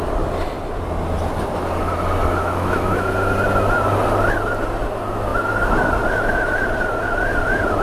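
Wind rush on a helmet-mounted microphone from a Kawasaki Ninja 1000SX ridden at road speed, with its inline-four engine running underneath. A thin, wavering whistle sits over the rush, dropping out briefly about halfway through, from wind past the cracked-open helmet visor.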